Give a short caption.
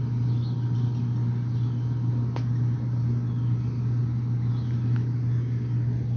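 A steady low machine hum.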